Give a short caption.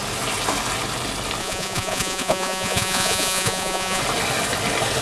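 Thick curry of hilsa roe and chana dal sizzling and bubbling in a pot as it is stirred with a wooden spatula.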